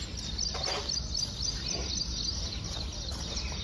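Outdoor ambience: a steady low rumble with faint birds chirping now and then.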